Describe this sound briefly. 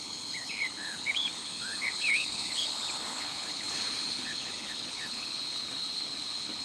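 High-pitched steady whine of a Syma X5C quadcopter's small motors in flight, swelling and fading as it manoeuvres overhead. Birds chirp in short bursts throughout.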